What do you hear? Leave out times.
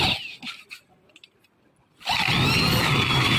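Corded electric drill with a hole saw cutting into a wooden board.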